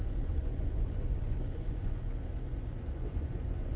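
Car engine and tyre noise heard from inside the moving car's cabin, a steady low rumble.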